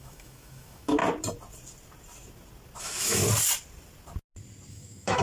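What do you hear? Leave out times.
Wire whisk beating lemon cream in a small stainless steel saucepan: a fast, steady scraping and swishing of the wires against the pan as the cream cooks and thickens.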